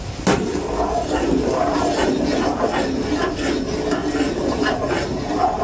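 A metal spoon stirring and scraping in a metal pot of boiling water as semolina for upma is poured in: a run of quick small clinks and scrapes of metal on metal, after one sharp clink about half a second in.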